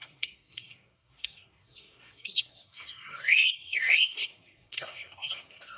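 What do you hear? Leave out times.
Caged parrots calling.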